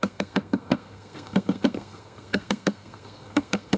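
A run of short, sharp clicks in small clusters of three or four, with a cluster about every second.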